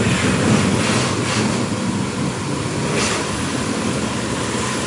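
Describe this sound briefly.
Car-wash pressure washer running steadily, its motor humming under the hiss of the water jet spraying onto a car body, with a few short clicks and knocks.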